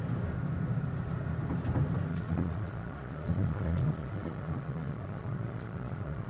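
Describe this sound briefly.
Metro-North commuter train running along the track, heard from inside the front of the train.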